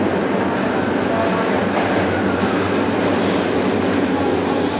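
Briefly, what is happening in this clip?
Electric commuter train, an E217 series Yokosuka Line set, running along the adjacent track, its wheels and motors loud and echoing in an underground station.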